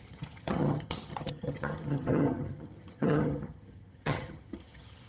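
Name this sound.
impacts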